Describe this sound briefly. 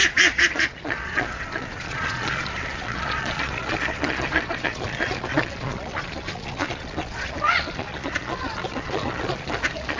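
A flock of mallards quacking and chattering without a break.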